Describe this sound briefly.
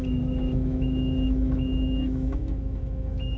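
Heavy diesel engine running steadily at a constant speed.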